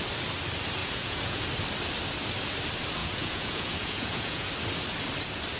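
Heavy rain falling steadily on trees and broad banana leaves, an even, unbroken hiss.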